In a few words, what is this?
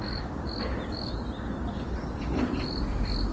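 cricket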